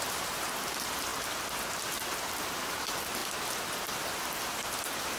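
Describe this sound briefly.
Steady rain, with individual drops ticking sharply here and there.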